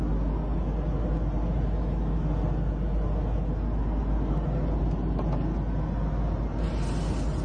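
Steady, loud rumble and rushing noise of a jet airliner in flight, heard from inside the aircraft's lavatory.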